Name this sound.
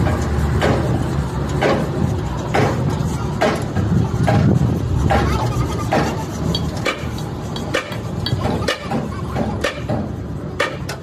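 metal knocking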